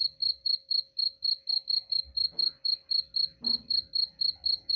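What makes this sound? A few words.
cricket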